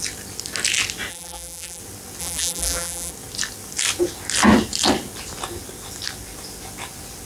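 Crisp crunching of a raw lettuce leaf being bitten and chewed close to the microphone, in short clusters of sharp crunches with the loudest about four and a half seconds in.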